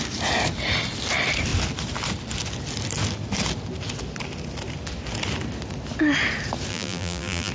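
Dry grass and straw crackling and rustling as a toy wolf figure is pushed through it by hand, in faint scattered crackles. A brief low hum of a voice about two-thirds of the way through.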